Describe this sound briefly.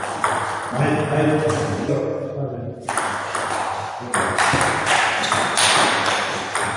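Table tennis rallies: the ball clicking back and forth off the bats and the table in quick runs of hits. People's voices come in between points.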